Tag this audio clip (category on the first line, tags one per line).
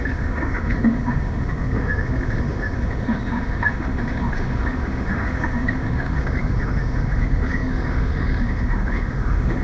Soundscapes > Nature
modified-soundscape
nature
raspberry-pi
weather-data